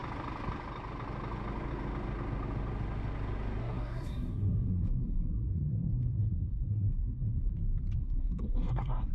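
For the first half, a steady drone with an even hum in it, ending in a sweep that falls in pitch. Then the low, steady rumble of road noise inside a moving Toyota Prius, with brief voices near the end.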